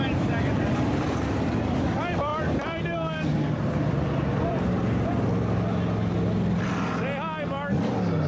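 Hobby stock race car engines running as the cars circle the track, one dropping in pitch as it goes by near the end, with voices over them.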